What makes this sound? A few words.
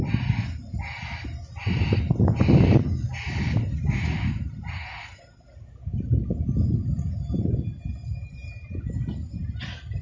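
wind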